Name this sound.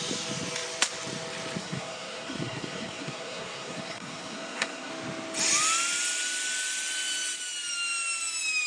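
router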